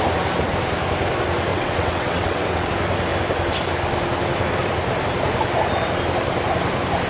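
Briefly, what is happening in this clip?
Forest insects calling.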